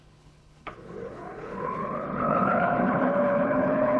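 Wind tunnel fan starting up: a click about a second in, then a whine that rises in pitch and grows louder over the next second and a half before levelling off into a steady run.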